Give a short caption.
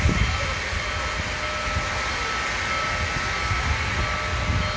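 Union Pacific Big Boy No. 4014 steam locomotive letting off steam.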